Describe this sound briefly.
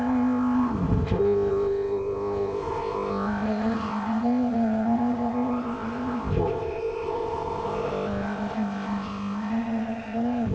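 Renault Clio Cup X85 race car's 2.0-litre four-cylinder engine heard from inside the cabin at racing speed, the revs dipping and wavering through corners.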